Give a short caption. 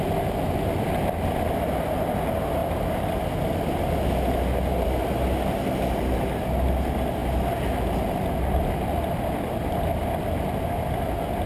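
Steady, muffled rumble of wind and road noise on a bike-mounted GoPro Hero 2 in its housing while riding, with traffic blended in.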